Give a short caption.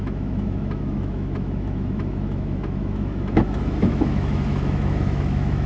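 Vehicle engine idling steadily with a low, even hum.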